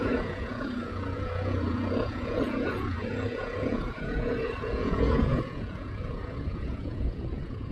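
BMW G 310 GS's single-cylinder engine running under way, its pitch wavering with the throttle, mixed with wind and road noise.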